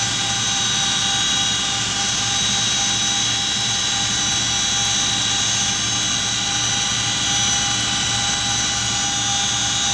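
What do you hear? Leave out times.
Cabin noise inside a CH-47 Chinook tandem-rotor helicopter in flight: the twin turboshaft engines and rotor transmissions give a loud, steady drone, several high steady whines over a low hum.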